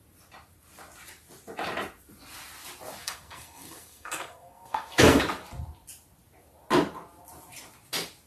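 Scattered light knocks and clatter of tools and parts being handled at a workbench. The loudest knock comes a little past halfway.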